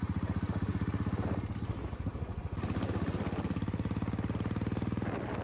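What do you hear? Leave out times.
Motorcycle engine running under way with a fast, even pulse, heard from the rider's seat.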